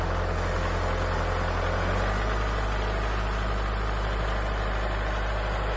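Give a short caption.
Kubota L4701 tractor's four-cylinder diesel engine running steadily while dragging a large oak log on a chain.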